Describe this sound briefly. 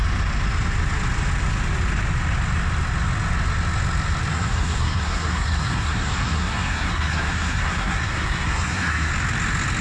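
A procession of farm tractors' diesel engines running steadily as they drive slowly past in a line, a continuous low rumble.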